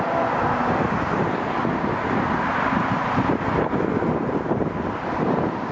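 Steady outdoor rumble of wind on the microphone and distant road traffic, with the far-off approaching diesel passenger train blended in, not yet distinct.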